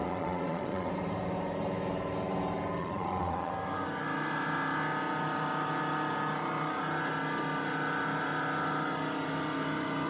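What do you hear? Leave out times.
Rubber mixing mill running.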